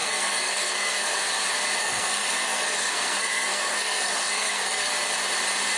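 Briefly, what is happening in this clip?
KitchenAid Artisan stand mixer running steadily with its wire whisk beating eggs and sugar in the steel bowl: a constant motor whine that holds the same pitch throughout.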